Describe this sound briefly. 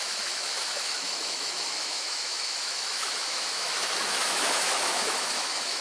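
Sea water washing and breaking over rocks: a steady hiss of surf.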